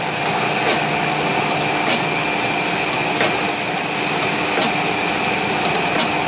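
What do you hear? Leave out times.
Ore slurry rushing and swirling as it pours from a spiral concentrator's chute into its round collecting tub, over a steady machine hum.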